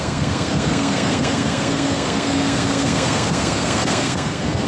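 Storm surf breaking and washing over rocks, a dense rushing wash that swells through the middle and eases near the end, with wind buffeting the microphone.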